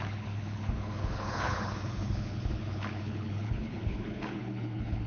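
A 1970 Dodge Coronet's V8 engine idling, with a brief rushing hiss just under one and a half seconds in.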